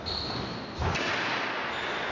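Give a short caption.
Squash rally.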